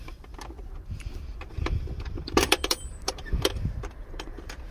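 Clicks, knocks and metallic rattles of a Maruti Suzuki Eeco van's driver's seat being unlatched and lifted to get at the engine underneath. The loudest run of sharp clicks comes about two and a half seconds in.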